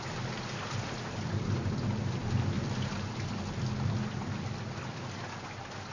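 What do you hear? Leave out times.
Steady rain pouring down.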